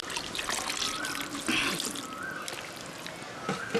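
Wooden spatula stirring cabbage and water in an aluminium karahi: wet sloshing and trickling with quick scrapes and clicks in the first two seconds, then quieter liquid sounds from the pan.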